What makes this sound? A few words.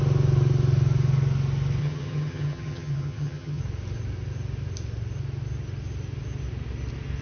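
vehicle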